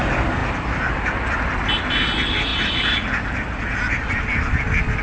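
A flock of domestic ducks quacking, many overlapping calls at once in a continuous chatter.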